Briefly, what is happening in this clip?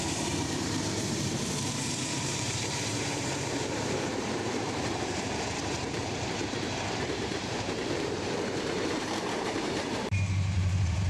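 Diesel freight locomotives and their trains passing close by: a steady engine drone under the clatter and rumble of wheels on the rails.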